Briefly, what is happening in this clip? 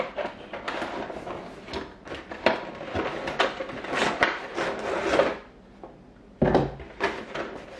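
Cardboard packaging being handled and opened: an inner box scraping and sliding out of its cardboard sleeve.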